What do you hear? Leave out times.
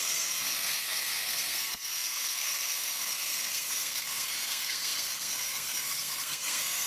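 Large vertical band saw cutting lengthwise through a fresh green log: a steady high-pitched whine with the hiss of the blade in the wet wood.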